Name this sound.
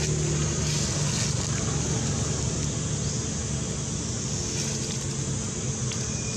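vehicle engine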